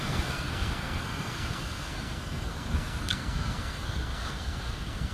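Wind buffeting the microphone over waves washing and splashing against the rocks of a jetty.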